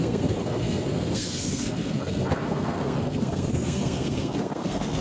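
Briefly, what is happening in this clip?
Caterpillar 329D L excavator's diesel engine and hydraulics running loud and steady as the boom lifts and the MTCR 20 crusher attachment is rotated and its jaws opened.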